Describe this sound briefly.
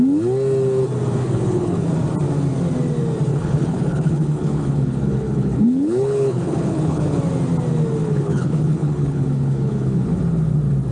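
Snowmobile engine idling and being revved by hand.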